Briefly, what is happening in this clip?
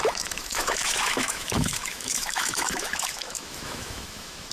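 A small hooked fish thrashing and splashing at the water surface as it is held up on the line.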